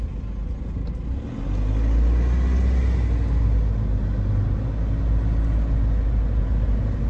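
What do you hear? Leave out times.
Mercedes car driving, heard from inside the cabin.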